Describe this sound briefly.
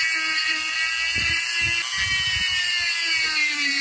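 Handheld rotary tool spinning a sanding drum against the steel lever of a nail clipper.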